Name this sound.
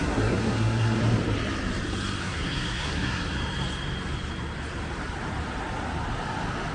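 engine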